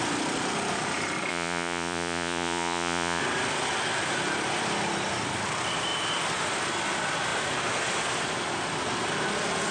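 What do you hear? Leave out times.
Steady road traffic noise from motorcycles and cars in busy street traffic.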